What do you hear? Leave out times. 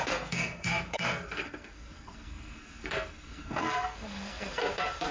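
Metal spoon and aluminium pot lids clanking on a cooking pot.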